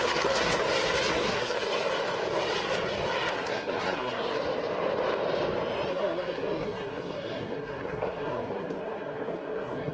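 Jet noise from a Learjet's twin turbojet engines as the jet flies past at low altitude and pulls up. It is loudest at first and eases slightly over the last few seconds as the jet climbs away.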